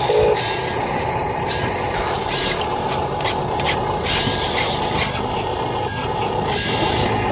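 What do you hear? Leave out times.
Radio-controlled model truck driving, with a steady mechanical running sound.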